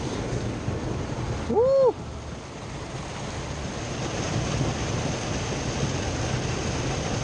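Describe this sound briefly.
River rapids rushing steadily, a constant whitewater noise.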